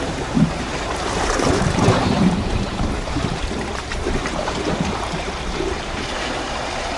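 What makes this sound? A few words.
sea waves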